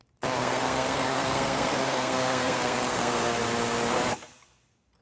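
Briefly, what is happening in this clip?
Small reciprocating saw cutting through a plastic grille's mesh, running as a steady whine with a strong hiss.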